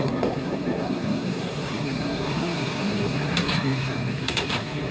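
Steady street background noise with a motor vehicle engine humming nearby, and a few light clicks in the second half as wooden chopsticks and utensils are set down on a wooden counter.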